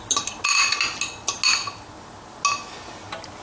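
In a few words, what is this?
cooking utensils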